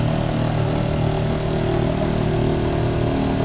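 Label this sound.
outboard motor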